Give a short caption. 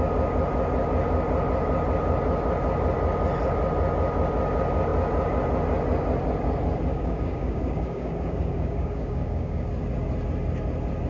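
NSW 421 class diesel locomotive's Alco engine idling close by, with a steady rapid low throb.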